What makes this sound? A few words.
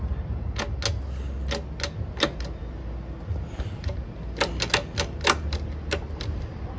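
clicking parts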